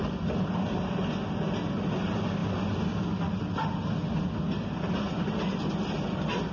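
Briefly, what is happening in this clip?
Double-stack intermodal well cars of a CSX freight train rolling past: a steady rumble of steel wheels on rail.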